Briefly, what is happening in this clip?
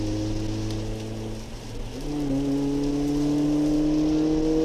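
Honda Civic Type R FN2's 2.0-litre four-cylinder engine heard from inside the cabin under hard driving.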